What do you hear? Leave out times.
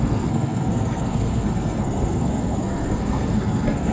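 Helicopter engine and rotor noise, a steady low rumble that keeps an even level throughout.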